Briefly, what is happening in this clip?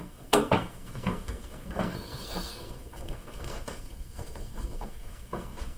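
Hand screwdriver driving small screws into the interior plastic-and-metal assembly of a Nest x Yale smart lock: irregular clicks, taps and scraping.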